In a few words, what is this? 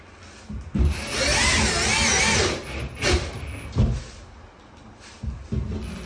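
drill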